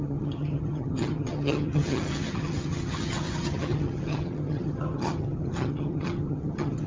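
Close-up eating sounds: crunchy bites and chewing of a sauce-dipped cucumber slice, heard as scattered short crunches, thickest from about two seconds in, over a steady low hum.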